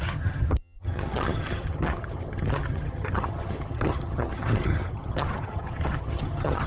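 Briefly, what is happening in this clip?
Footsteps of a hiker walking on a dry dirt trail, an irregular run of short steps over a low steady rumble, broken by two brief gaps where the sound drops out.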